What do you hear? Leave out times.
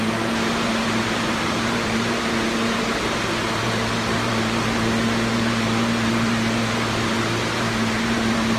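Air-handling fans humming steadily, under a low drone and a higher tone that fades in and out.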